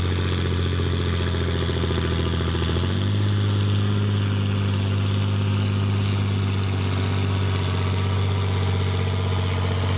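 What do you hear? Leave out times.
John Deere 4640 tractor's six-cylinder diesel engine running under heavy load while pulling a weight sled.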